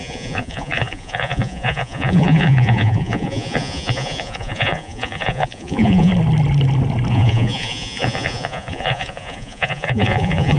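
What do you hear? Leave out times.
Scuba diver breathing through a regulator, heard underwater.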